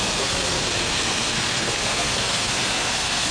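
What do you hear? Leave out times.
Programmed water-curtain fountain: many falling streams of water make a steady, even rain-like hiss.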